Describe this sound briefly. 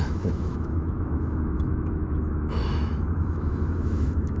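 Steady low rumble of wind buffeting the microphone on an open boat.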